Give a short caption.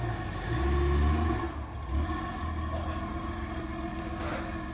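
Honda Goldwing GL1500's flat-six engine running at low speed as the heavy touring motorcycle is ridden slowly.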